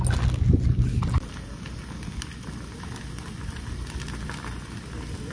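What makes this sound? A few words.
crow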